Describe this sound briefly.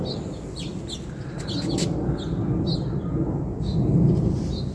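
Small birds chirping in short, scattered notes over a loud, uneven low rumble of wind buffeting the phone's microphone.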